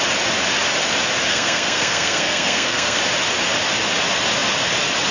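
Steady rushing of Gooseberry Falls, a large multi-tiered waterfall in heavy flow.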